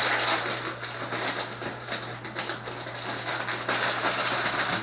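Plastic packaging crinkling and rustling as an armband is handled and worked out of its wrapper, over a steady low hum.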